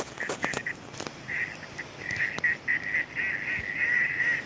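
Waterfowl calling: a rapid, nearly unbroken string of short, high calls, with a few sharp clicks in the first second and a half.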